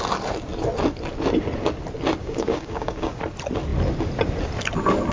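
Close-up crunching and chewing of a crispy fried spring roll: a bite, then irregular crackling crunches as it is chewed.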